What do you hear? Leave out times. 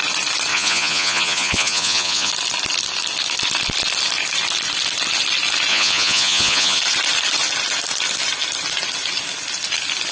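Puris, small dough discs for pani puri, frying in hot oil in a kadai: a steady sizzle.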